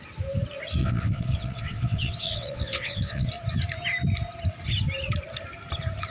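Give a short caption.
Small birds chirping and twittering busily in the open field, many short high calls, over irregular low thumps and a faint wavering hum.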